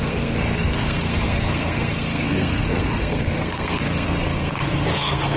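Steady rush of river water running along the hull of a small wooden sailing boat working against a strong current, with a few light clicks near the end.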